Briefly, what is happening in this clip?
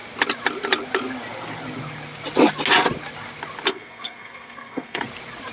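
Light, irregular clicks and taps of small metal parts and hand tools being handled while a screwed-on cover plate is fitted over a service hole in an aluminium engine block.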